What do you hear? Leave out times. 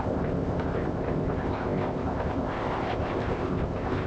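Steady rushing of wind and road noise from a car driving at speed, with wind blowing over the microphone.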